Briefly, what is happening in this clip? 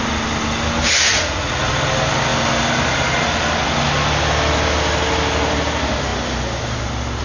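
Fire truck's engine running as it pulls up slowly, growing louder.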